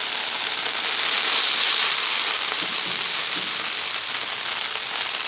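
Johnnycakes frying in hot oil on a cast iron griddle: a steady, even sizzle.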